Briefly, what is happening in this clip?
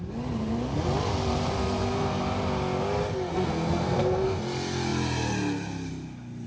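Loud, rough rumble of a hot-rod drag car with an open exhaust pulling away slowly at close range.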